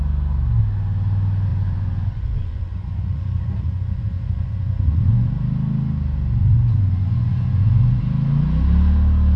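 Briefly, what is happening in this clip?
Engine of a small snow-plowing vehicle running steadily, its pitch dipping and rising a few times as the load changes.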